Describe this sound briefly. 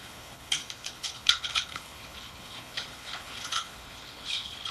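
Light, irregular metallic clicks and clinks from handling a Parkside electric nailer-stapler and its brad nails.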